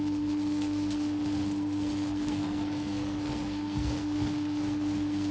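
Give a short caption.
A steady one-note hum that does not change, with faint soft rubbing of a small paint roller spreading primer over the boat's roof.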